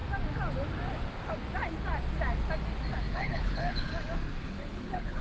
Zhongzheng Rd., Tamsui Dist., New Taipei City - Soundwalk
Walking on the road, To the church, Traffic Sound